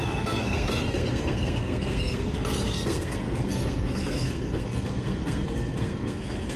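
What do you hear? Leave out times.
New York City Subway R142-series train running on the elevated Jerome Avenue Line.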